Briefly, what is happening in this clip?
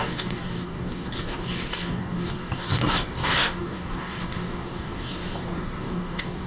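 A plastic stencil rustling as it is handled and smoothed down by hand onto a small wooden box frame.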